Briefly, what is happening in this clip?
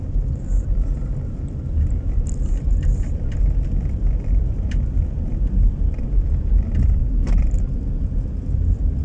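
Road noise inside a moving car: a steady low rumble from the tyres and engine, with a few faint ticks and rattles now and then.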